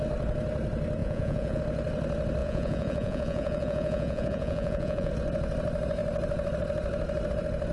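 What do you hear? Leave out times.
Harley-Davidson Panhead V-twin motorcycle engine running as the bike rides along, its pushrods freshly repaired and the engine going well.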